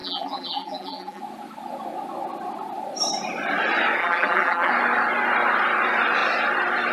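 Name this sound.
bird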